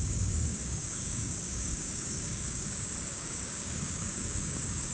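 Field insects chirring in one steady, high-pitched drone, with a low rumble of wind on the microphone underneath.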